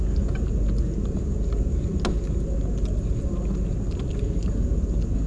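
A cat and kitten chewing fish close to the microphone: small scattered clicks and crunches, with one sharper click about two seconds in. Under it runs a steady low rumble and a faint high whine.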